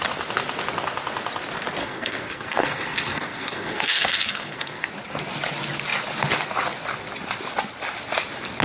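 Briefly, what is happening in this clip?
Footsteps and brushing through pine-forest undergrowth: irregular crackles and snaps of twigs and dry branches.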